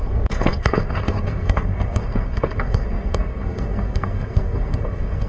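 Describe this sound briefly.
Soccer ball dribbled on packed dirt: a run of quick light taps and scuffs from boot touches and footsteps.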